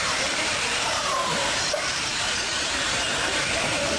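Several 1/10-scale electric R/C buggies and trucks racing on an indoor dirt track: a steady hiss of motor whine and tyres on dirt, with faint whines gliding up and down in pitch as the cars speed up and brake.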